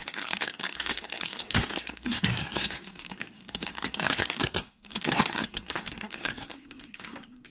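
The wrapper of a 2020 Score football trading-card pack crinkling and tearing as it is pulled open by hand. It crackles densely and unevenly, then dies down over the last second or two.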